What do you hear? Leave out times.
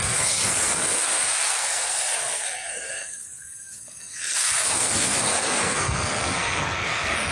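Surf washing onto a sand beach.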